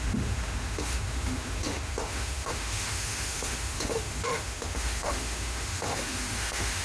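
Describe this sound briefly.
Beef slices sizzling in hot oil in a wok, a steady hiss.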